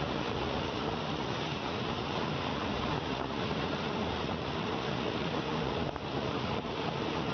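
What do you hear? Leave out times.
Passenger train running along the track, heard from an open window: a steady rush of wind on the microphone mixed with wheel and rail noise.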